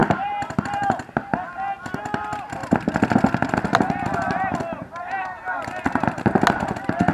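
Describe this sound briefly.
Paintball markers firing in rapid strings of pops.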